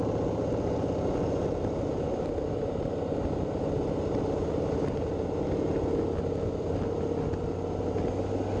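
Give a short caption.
Harley-Davidson Springer Softail V-twin engine running while under way, with wind rushing over the microphone.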